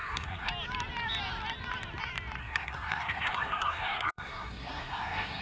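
Many overlapping voices shouting and calling over a match, with a brief break in the sound partway through.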